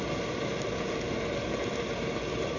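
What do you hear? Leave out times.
Steady, loud mechanical drone with a constant hum from commercial kitchen equipment at a gas range.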